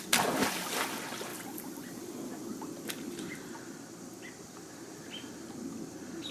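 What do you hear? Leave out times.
A dog jumping into a swimming pool.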